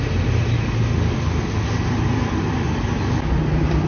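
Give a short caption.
Steady outdoor background with a low, shifting traffic rumble and a few light clicks and knocks.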